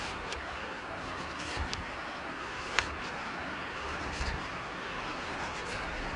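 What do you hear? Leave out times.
A knife shaving and scraping a small twig, with irregular light scrapes and a few sharp clicks over a steady background hiss, as wet bark is stripped off and feathers are carved for fire tinder.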